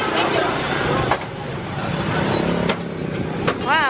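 Street traffic noise: motor vehicles running past close by, with a low engine rumble swelling about two seconds in.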